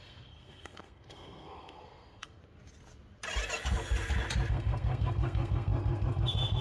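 Royal Enfield Classic 350's single-cylinder engine starting about three and a half seconds in and settling straight into an even, thumping idle through a newly fitted free-flow aftermarket silencer.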